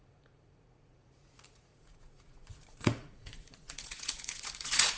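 A foil trading-card pack being torn open, its wrapper crinkling loudly over the last second and a half. A single sharp click comes just before it.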